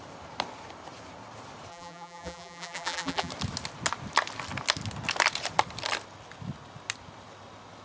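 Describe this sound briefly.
Hands firming potting compost around a cyclamen in a plastic planter: scattered crackles, clicks and rustles of soil and of the pot being handled.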